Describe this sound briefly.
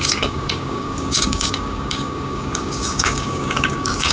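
Thick slime squeezed out of a plastic piping bag into a bowl of slime: faint, scattered sticky clicks and crackles.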